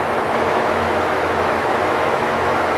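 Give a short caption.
Mitsubishi traction elevator car travelling down.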